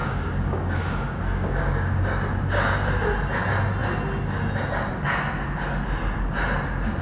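A person breathing loudly and audibly, a series of rough, gasping breaths roughly once a second, over a low steady hum.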